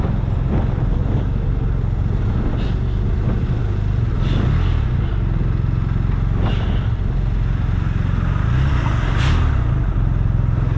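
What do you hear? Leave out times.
A motor vehicle engine running steadily.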